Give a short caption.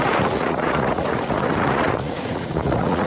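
Sled sliding fast down a packed-snow toboggan run: a steady scraping hiss of the sled on the snow, mixed with wind on the microphone.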